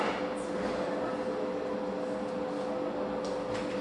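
Steady machine hum with one constant mid-pitched tone over a few lower ones, unchanging throughout, with faint brief hisses about half a second in and just before the end.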